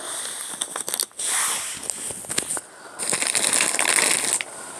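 Plastic packaging crinkling and rustling as a hand rummages through items in a cardboard box. It comes in irregular spurts with a few sharp clicks, busiest about three to four and a half seconds in.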